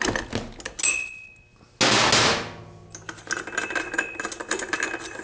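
Steel wrench clanking on a lawn mower's flywheel nut as the nut is loosened: a sharp ringing clink about half a second in, then a louder clank a second later. Light metallic clinking and rattling follow as the nut is turned by hand.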